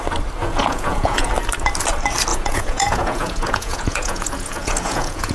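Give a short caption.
Close-miked mukbang eating.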